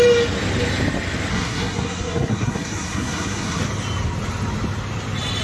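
Auto-rickshaw engine running with road noise, heard from inside the open passenger cabin while riding through traffic. A vehicle horn sounds briefly right at the start.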